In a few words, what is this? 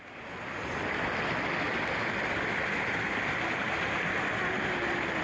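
stream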